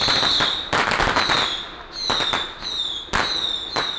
Matsu Pilgrimage Procession, Crowded crowd, Fireworks and firecrackers sound
Miaoli County, Tongxiao Township, 9 March 2017, 12:50